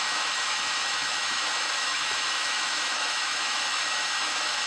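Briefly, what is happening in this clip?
Grizzly G0704 milling machine running, a small end mill cutting 6061 aluminum: a steady machine whine with an even cutting noise and a strong held tone.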